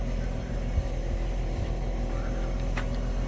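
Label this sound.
machine hum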